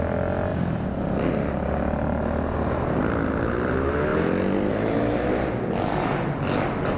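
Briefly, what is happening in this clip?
Motorcycle engine running while riding, its pitch rising and falling with speed and gear changes, over a steady low rumble.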